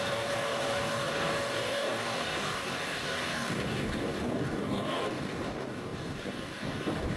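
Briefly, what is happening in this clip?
Choked Johnson 15 hp two-stroke outboard started by hand.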